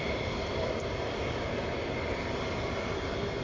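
Panavia Tornado IDS's twin RB199 turbofan engines running on the runway: a steady, loud jet rumble with a high, even whine over it.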